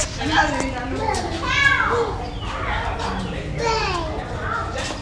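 Children's voices calling and chattering over a steady background murmur of people.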